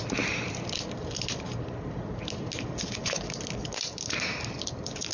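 Plastic sour-candy wrapper being handled and torn open, making irregular sharp crinkles and crackles.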